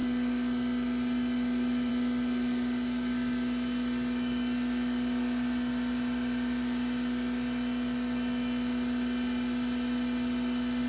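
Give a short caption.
Groundnut husk grinder running at full speed with a loud, steady whine of one unchanging pitch, as husks are poured into its hopper and ground.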